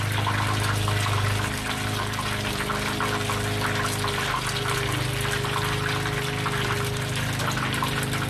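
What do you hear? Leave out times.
Battered squid rings deep-frying in hot oil: a dense, steady crackling sizzle, with a steady low hum underneath.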